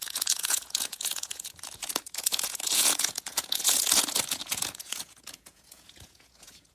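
Foil wrapper of a 1999 Bowman baseball card pack being torn open and crinkled by hand. The crackle is loudest about two to four seconds in and dies down near the end.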